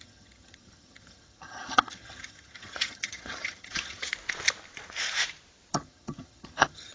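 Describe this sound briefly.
Handling noise from a camera being picked up and carried: a stretch of rustling and scraping with small clicks.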